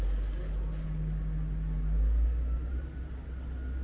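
A motor vehicle's engine running nearby: a steady low rumble, with a faint whine that rises about two and a half seconds in.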